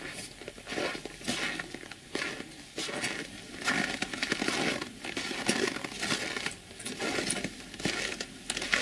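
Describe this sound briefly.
Irregular crunching and rustling of footsteps on packed snow and of hands handling tools during a wheel change.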